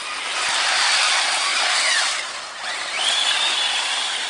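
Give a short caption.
Traxxas Slash 4x4 Ultimate RC truck driving on a paved road: its brushless electric motor whines, sweeping up in pitch with each burst of throttle and dropping away when the throttle is let off. The whine sits over a steady hiss of the tyres on sand and grit.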